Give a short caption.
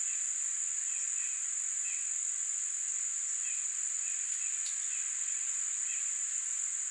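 Steady, high-pitched drone of an insect chorus, like crickets.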